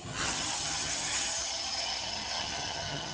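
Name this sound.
hand dryer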